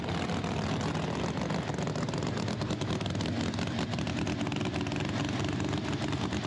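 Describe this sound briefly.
Lexus RC-bodied drag car's race engine running loudly and steadily at idle, with no revving.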